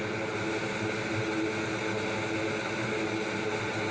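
A steady low hum with a faint hiss over it, unchanging and without distinct clicks or knocks.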